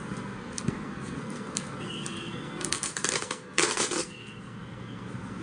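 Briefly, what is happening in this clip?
Packing tape being slit with a utility knife and peeled off a cardboard box: scraping and rustling.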